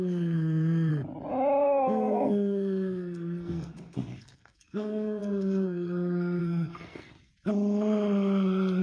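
Dog howling in long drawn-out notes, its 'singing': four long howls, each sliding slowly down in pitch, with a short higher yip between the first two.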